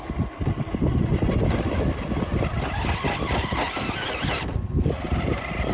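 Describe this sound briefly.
Six-wheeled RC scale rock crawler driving over rock: its electric motor and gears whine while the tyres grind and knock against the stone.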